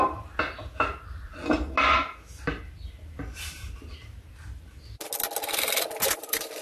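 The top engine cover of a BMW R100 boxer engine being pressed and rubbed into place by hand, a few separate knocks and scrapes. From about four and a half seconds in, a rapid run of clicks and scraping as the cover's bolt is driven in with a socket screwdriver.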